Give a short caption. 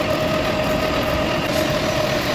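Metal lathe turning a solid iron bar held in a four-jaw chuck, the tool cutting and peeling off curled chips, over the lathe's steady running noise.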